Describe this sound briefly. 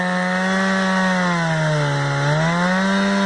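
Two-stroke chainsaw mounted in a chainsaw mill running at full throttle as it rips lengthwise through a log.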